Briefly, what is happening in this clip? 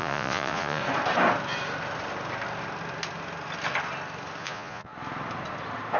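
Steady outdoor street background with traffic and a constant low hum. A few short sharp sounds break through.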